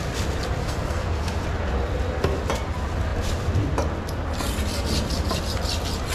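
Knife scraping and rasping against a skipjack tuna in short repeated strokes, which come faster and sharper in the last two seconds, over a steady low hum.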